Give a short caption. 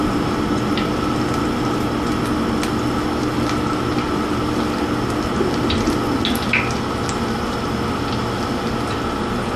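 Battered onion rings frying in oil in a cast-iron skillet: a steady sizzle and bubble.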